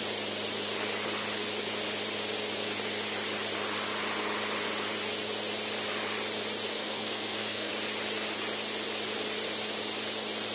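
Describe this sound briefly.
Zenith STOL CH750 light aircraft's engine and propeller running steadily in cruise, a constant drone with an even hum, under heavy wind rush over the microphone.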